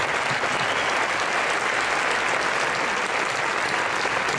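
Crowd applauding steadily: many hands clapping at once in a dense, even patter that neither builds nor fades.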